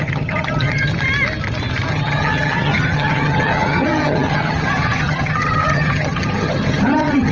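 Royal Enfield single-cylinder motorcycle engines running with a steady low hum as the bikes come slowly past. Several people's voices talk and call out over the engines throughout.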